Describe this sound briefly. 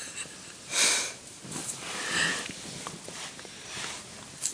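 Close-up breathy puffs of a person breathing, about five separate hissing breaths.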